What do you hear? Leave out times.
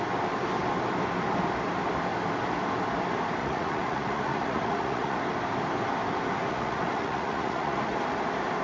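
Cabin sound of a JR Hokkaido 733 series electric train running and slowing into a station.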